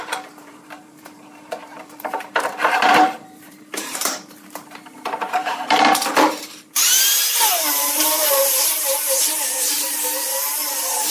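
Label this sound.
angle grinder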